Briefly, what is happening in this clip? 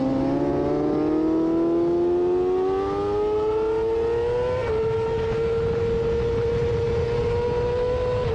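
600cc supersport racing motorcycle engine heard close to its exhaust silencer, at full throttle.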